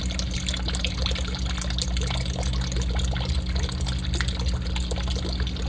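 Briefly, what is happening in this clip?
Water pouring and trickling steadily into a garden pond from its pipe outlet, with a steady low hum underneath.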